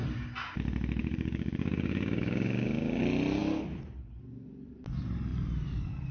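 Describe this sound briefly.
Royal Enfield Interceptor 650's parallel-twin engine running through aftermarket AEW exhausts with the dB killers removed.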